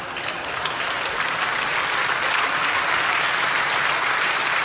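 Audience applauding: many hands clapping in a dense, steady patter that grows a little louder after the first second.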